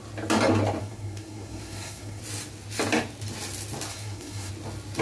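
A metal spatula clattering and scraping against a non-stick frying pan while an oats chapatti is pressed down in it. There are three clatters, the loudest about half a second in, another about three seconds in and a short one near the end, over a low steady hum.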